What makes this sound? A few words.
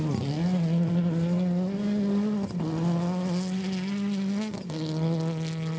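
rally car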